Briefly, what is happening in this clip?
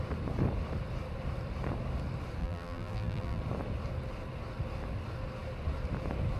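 BMX bike being ridden.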